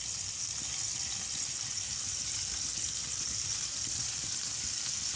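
Raw prawns sizzling in hot oil in a frying pan as they are placed in: a steady hiss.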